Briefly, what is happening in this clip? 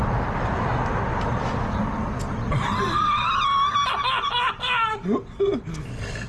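A steady noisy rumble.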